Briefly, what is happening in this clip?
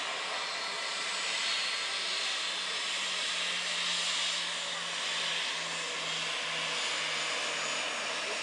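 Jet2 Boeing 737's CFM56 turbofan engines running at low taxi power as the airliner rolls slowly past.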